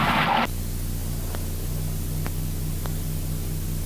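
Light single-engine aircraft's piston engine and propeller heard faintly through the cockpit intercom as a steady low hum with a slight pulse. A brief hiss cuts off just under a second in.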